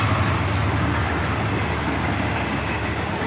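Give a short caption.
Hitachi diesel locomotive hauling a passenger train, approaching and passing.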